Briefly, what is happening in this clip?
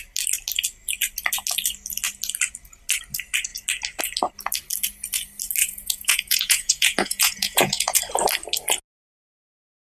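Close-miked cat eating diced cucumber, tomato and meat off a tortilla: rapid wet smacking, licking and chewing clicks.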